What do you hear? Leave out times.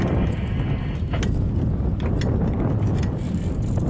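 Steady wind rushing over the microphone, with the sea and the boat making a low rumble underneath.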